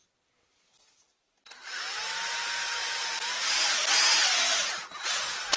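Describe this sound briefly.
Cordless drill with a twist bit boring a hole into a wooden broom-handle piece.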